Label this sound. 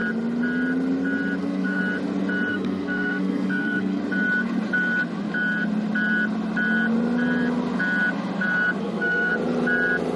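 reversing alarm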